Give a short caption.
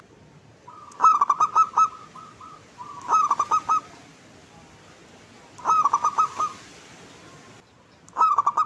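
Zebra dove (perkutut) singing: about a dozen short phrases, each a quick run of clear, pitched cooing notes.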